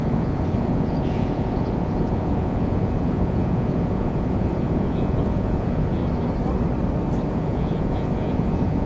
Berlin Wall of Sound, Teltowkanal Factory Noise 080909
Berlin, Germany